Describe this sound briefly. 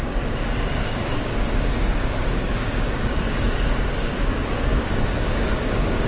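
New York City subway train heard from inside the car, pulling away and gathering speed, a low rumble growing steadily louder.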